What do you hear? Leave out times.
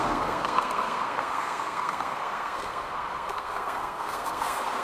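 Ice hockey play heard from up close on the ice: a steady scraping noise of skate blades on ice, broken by scattered sharp clacks of sticks and puck, with players' voices in the background.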